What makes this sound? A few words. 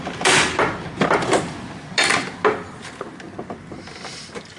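plastic housing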